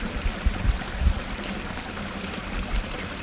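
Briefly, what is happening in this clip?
Water from a small rock cascade pouring steadily into a pond, with occasional low bumps.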